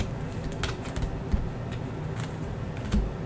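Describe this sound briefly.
Trading cards being handled on a tabletop, with scattered soft clicks and taps.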